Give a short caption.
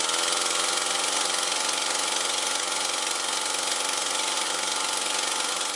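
Poulan Pro PPB100 two-stroke string trimmer engine being pull-started.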